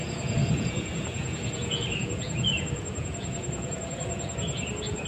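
Outdoor ambience: a few short bird chirps over a thin, steady high-pitched insect buzz, with a low rumble underneath.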